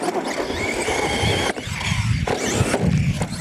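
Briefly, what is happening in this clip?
Radio-controlled monster truck driving on dirt: its motor and gears whine, the pitch rising and falling with the throttle, over a rough rushing noise from the tyres on the dirt.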